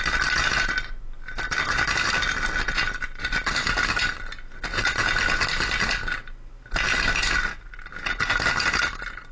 Sound effects > Other
I recorded this recently because I wanted some kind of sound that'd be similar to candies being shaken about in a gumball machine. And I had a bunch of pencil cap erasors and a half-plastic half-glass (I think?) box. Might want to see if I can do the same with some actual gumballs, though. Recorded in Audacity on Linux with a RODE NT1, going through a Behringer U-Phoria UM2. No post-processing was done.